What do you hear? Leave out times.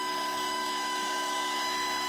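Stepper motors of a homemade desktop CNC machine whining steadily as the Z axis slowly lowers a spring-loaded pen onto a touch-off probe plate.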